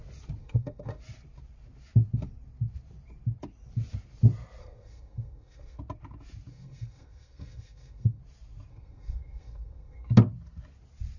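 Handling noise from hands working on amplifier wiring: a jacket rustling and scattered light knocks and taps, with one louder knock near the end.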